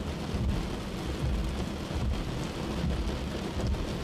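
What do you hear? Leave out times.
Steady rain falling.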